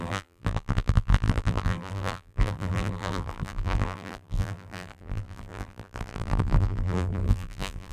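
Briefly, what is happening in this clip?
Sheet of beeswax food wrap crinkled and scrunched close to a microphone, giving dense, sharp crackles and snaps.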